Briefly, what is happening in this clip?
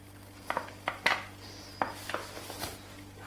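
Paper flour bag crinkling as it is handled over a ceramic cup of flour, with a few light clicks.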